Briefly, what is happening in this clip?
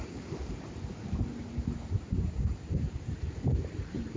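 Wind buffeting the microphone in uneven low gusts, over a fainter wash of surf breaking on jetty rocks.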